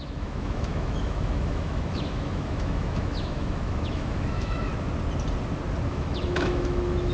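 Low, steady rumble of the car ferry Kuniga's engines as it approaches, fading in after a short gap at the start. A few short bird chirps sound above it.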